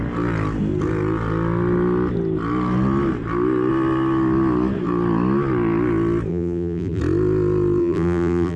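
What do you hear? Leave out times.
Pit bike engine running under load as it is ridden around a dirt track, its pitch rising and dropping again and again with the throttle and gear changes.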